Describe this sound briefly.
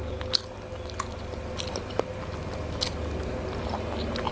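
Close-miked eating sounds: chewing, biting and wet mouth clicks and smacks as rice and fish curry are eaten by hand, with many short sharp clicks throughout. A steady low hum runs underneath.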